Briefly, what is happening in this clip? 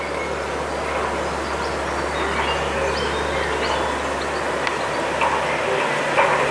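Outdoor ambience.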